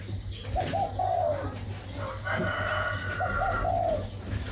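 A pigeon cooing twice, each phrase a couple of short notes running into a longer drawn note, about two and a half seconds apart.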